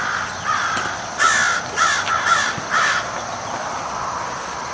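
A crow cawing: a run of about six short caws in the first three seconds, then it stops.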